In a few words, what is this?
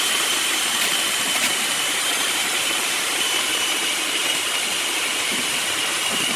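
chainsaw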